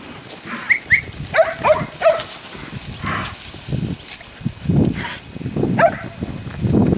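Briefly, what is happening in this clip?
A working dog barking in short, scattered bursts at a mob of cattle.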